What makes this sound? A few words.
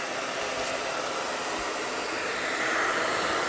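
hair dryer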